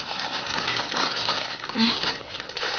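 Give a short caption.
Crinkly plastic being handled: small plastic bags of diamond-painting drills rustled and shifted by hand.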